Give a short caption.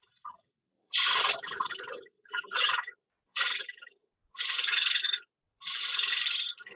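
Quarter-inch bowl gouge cutting into the inside of a spinning wooden bowl on a lathe, undercutting under the rim.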